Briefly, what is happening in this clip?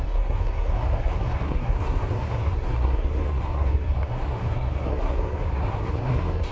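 Inside the driver's cab of an SNCB AM 78 electric multiple unit running at speed: a steady heavy rumble of wheels on rail with a steady hum from the drive, and now and then a brief click from the track.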